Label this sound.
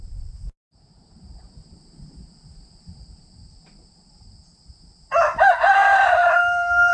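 rooster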